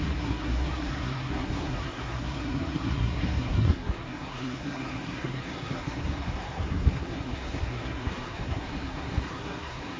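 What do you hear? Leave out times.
A motor running steadily with a low hum, with a few brief knocks.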